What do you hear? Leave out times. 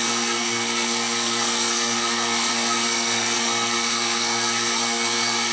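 Vacuum pump and heat gun running together: a steady electric-motor hum with an airy hiss, the pump drawing the heat-softened plastic sheet down over the mould on the vacuum-forming plate.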